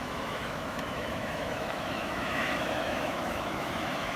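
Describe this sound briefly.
Small geyser boiling and splashing up in its pool, a steady rushing noise that swells in several surges.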